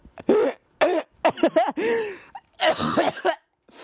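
A young man laughing hard, in uneven breathy bursts broken by gasps and coughing.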